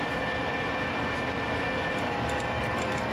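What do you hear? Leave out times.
Clausing Colchester engine lathe running steadily, its geared headstock giving a steady hum with a whine of several tones.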